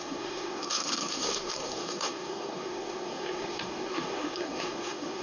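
Mostly near silence with a faint steady hum; about half a second in, a short patch of crisp crunching as a chocolate-covered wafer is chewed, with one more click a moment later.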